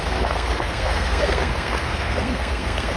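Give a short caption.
Shallow river running steadily over stones.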